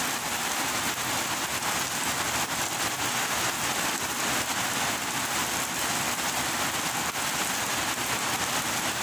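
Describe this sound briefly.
Heavy rain falling steadily, an even dense hiss with no let-up.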